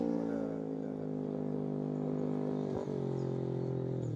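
Vehicle engine idling steadily, its pitch sinking slowly and stepping down slightly twice. Faint high chirps sound near the end.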